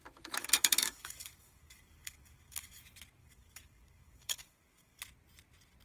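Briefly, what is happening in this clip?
Thermal paper tickets being handled by hand.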